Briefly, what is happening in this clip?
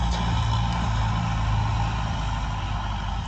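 Kubota farm tractor's diesel engine working under load, running steadily.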